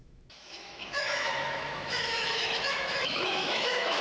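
Pigs squealing continuously, several high cries overlapping, starting about a second in.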